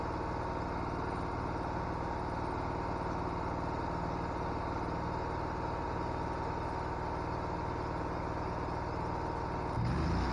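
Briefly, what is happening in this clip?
Hobart Champion Elite engine-drive welder running at idle.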